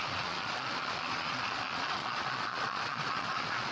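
Model railway trains running on the layout's track: a steady rushing hiss from the running trains, with a fast, even pulse.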